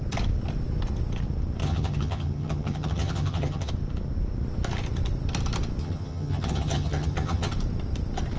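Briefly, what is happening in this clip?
Typing on a computer keyboard: runs of quick key clicks broken by short pauses.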